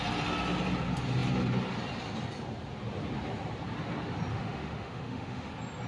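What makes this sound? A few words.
road traffic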